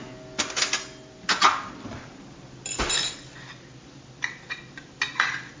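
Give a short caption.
Pizza cutter and a metal utensil clinking and scraping against the pan while a slice of cake is cut out.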